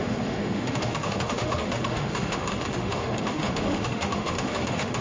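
A quick, uneven run of light clicks and taps, several a second, starting about a second in, over a steady background noise.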